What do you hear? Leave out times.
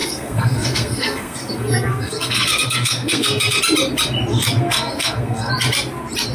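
Red-vented bulbuls calling at the nest.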